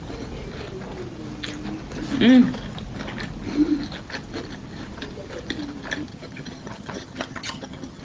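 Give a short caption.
A person chewing a mouthful of gyro quietly, with small wet mouth clicks.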